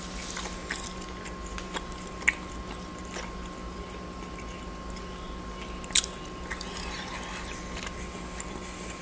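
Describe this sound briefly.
Close-miked chewing and mouth sounds of a person eating lobster ravioli in lemon butter sauce, with a few sharp clicks here and there.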